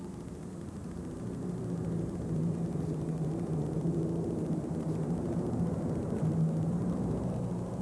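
John Deere super stock pulling tractor's engine running hard under load as it drags the weight-transfer sled. It grows louder over the first couple of seconds, then holds a steady pitch.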